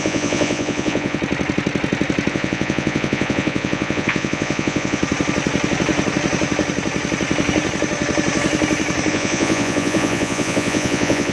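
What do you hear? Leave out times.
Table-mounted circular saw ripping waru (sea hibiscus) wood planks, its drive engine running steadily.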